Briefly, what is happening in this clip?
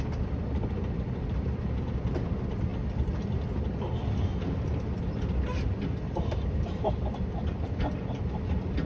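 Scania V8 truck engine running steadily under light load as the truck drives slowly, heard from inside the cab with a low rumble of the drive.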